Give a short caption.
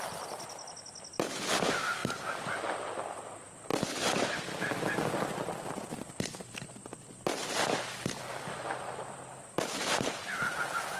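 120-shot sky shot firework cake firing.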